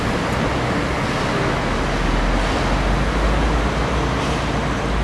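Steady city street traffic noise, with a deep low rumble that swells about one and a half seconds in.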